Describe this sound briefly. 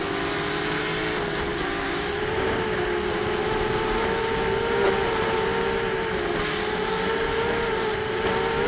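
FPV hexacopter's electric motors and propellers whining steadily, heard through the onboard camera's microphone, the pitch wavering slightly as the throttle changes.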